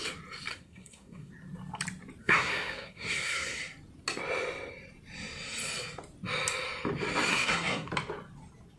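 A person panting and sucking air in through bared teeth in a series of short hissing breaths, a reaction to the burn of extremely spicy Buldak fire noodles.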